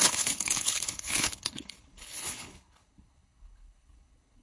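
Thin clear plastic wrapper crinkling and tearing as it is pulled off a stack of trading cards, in a long burst and then a shorter one, before going quiet about two and a half seconds in.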